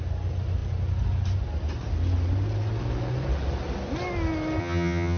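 A car engine running close by, a steady low hum over a noisy outdoor background, with one held tone for about a second near the end.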